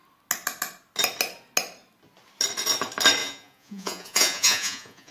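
Metal spoon clinking and scraping against a glass bowl and jar while chopped parsley is scraped out of the bowl: a quick run of sharp clinks, then two longer stretches of scraping, and a last clink near the end.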